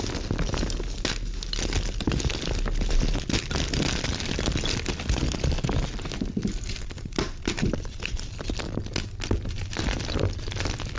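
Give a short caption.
Blocks of gym chalk crushed and crumbled between the fingers: a continuous dry crunching and grinding, with many sharp snaps as chunks break apart.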